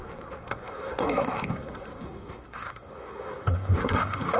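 Scattered light clicks and knocks of hands working on parts of a rusty old diesel engine that is not running, with one sharper click a little over a second in and a few dull thumps near the end.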